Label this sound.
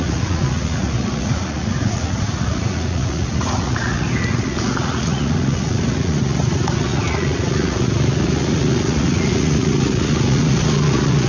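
vehicle engine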